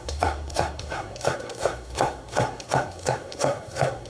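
Kitchen knife chopping fresh dill on a wooden cutting board: the blade knocks on the board in an even rhythm of about three strokes a second.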